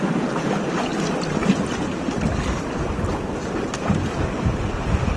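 Wind buffeting the microphone over sea water washing around shoreline rocks, the low rumble of the wind building from about one and a half seconds in.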